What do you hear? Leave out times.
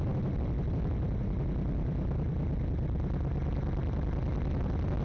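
Yamaha XVS1300's 1304 cc V-twin engine running loud while riding, its low note shifting a few times as the throttle and speed change.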